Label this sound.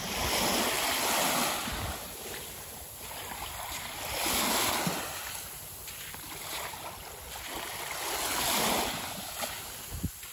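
waves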